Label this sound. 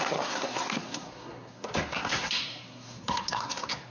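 coffee maker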